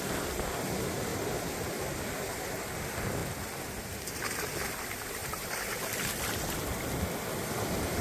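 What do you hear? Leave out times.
Ocean surf breaking and washing over the shallows in a steady rush of foam.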